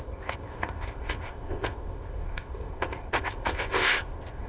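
Scattered clicks and knocks, with a short scrape about four seconds in, as an e-bike's removable battery pack is slid back into its mount in the frame. The sharpest clicks come a little past three seconds.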